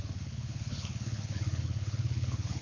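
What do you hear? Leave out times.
A steady low engine hum with a rapid even pulse, running on throughout.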